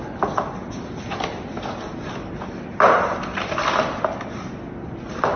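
Pug puppy knocking and pushing a cardboard egg carton treat box across a tiled floor: scattered light taps, a sharp knock about two and a half seconds in followed by a second of scraping and rustling, and two more knocks near the end.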